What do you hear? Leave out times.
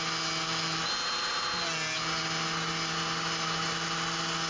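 Dremel rotary tool spinning a polishing bob charged with compound against the feed ramp of an M4 barrel extension, a steady motor whine as it buffs out tool marks.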